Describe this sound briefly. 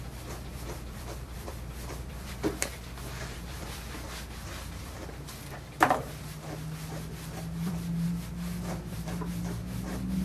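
A brush drawn repeatedly through a Coton de Tulear's long coat, with soft rubbing strokes over a steady low hum.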